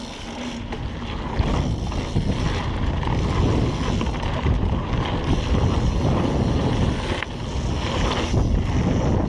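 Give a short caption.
Wind rushing over the camera microphone on a fast mountain-bike descent, with the tyres rolling over the dirt trail and the bike rattling and knocking over bumps.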